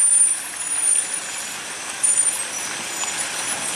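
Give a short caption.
Container semi-trailer truck running as it drives off over a muddy gravel road.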